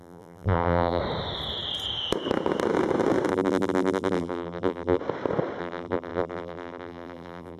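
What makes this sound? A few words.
fireworks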